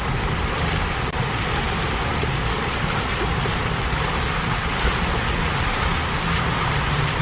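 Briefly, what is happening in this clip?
Fountain jets splashing into the basin, a steady rushing of falling water.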